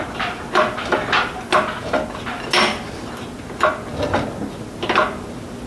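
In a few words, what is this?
engine hoist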